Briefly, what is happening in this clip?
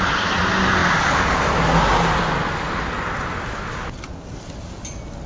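A road vehicle passing on the street.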